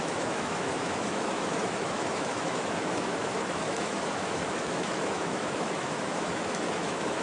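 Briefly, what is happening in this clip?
Heavy rain falling steadily through tall forest trees: an even, unbroken hiss.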